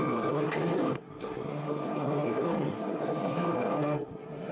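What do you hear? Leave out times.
Indistinct voices and busy room noise with a steady high whine and a low hum.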